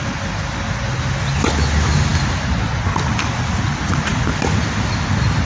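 Tennis ball struck back and forth with rackets: sharp pops about a second and a half apart, the loudest about one and a half seconds in, with fainter ticks between them from the ball bouncing on the hard court.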